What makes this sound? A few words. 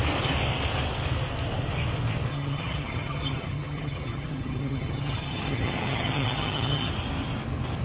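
street traffic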